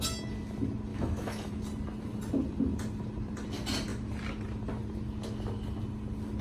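Room background between pieces: a steady low hum with scattered light knocks and rustles as the harpists shift and settle at their harps and stands.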